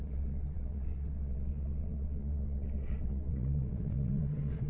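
Inside the cabin of a 2000 Toyota Camry, its inline-four engine running at low revs as the car rolls slowly along: a steady low rumble, with a faint hum joining in over the last second or so.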